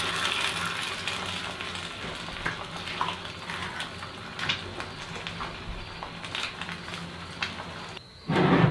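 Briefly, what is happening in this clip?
An egg frying in a small skillet.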